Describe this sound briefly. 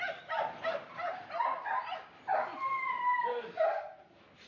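Alaskan malamute vocalizing in a quick run of short yips and whines.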